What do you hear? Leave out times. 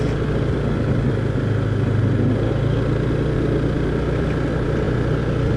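Yamaha NMAX scooter's engine running steadily under way, a low even hum with road noise.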